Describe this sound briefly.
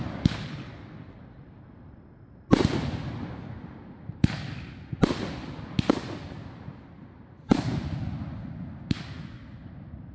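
A 25-shot 'Toys' firework cake firing repeatedly.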